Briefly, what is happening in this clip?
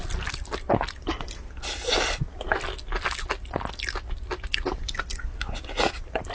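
Close-miked chewing of a mouthful of fried rice: a steady stream of short, wet mouth clicks and smacks with some crunching.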